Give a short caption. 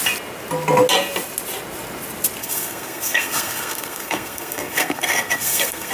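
Steel exhaust pipes clanking and scraping as a new catalytic converter front pipe is worked by hand into the joint of the rear exhaust pipe. There are a few ringing metal knocks.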